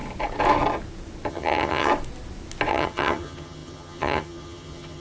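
Metal knitting needles working sock yarn through a plain knit row: short scratchy rubs and light scrapes of the needle tips against each other and the yarn, coming irregularly about every half second.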